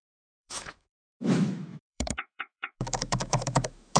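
Computer keyboard typing: a few separate keystrokes and a heavier thump about one and a half seconds in, then a quick run of clicks through the last second.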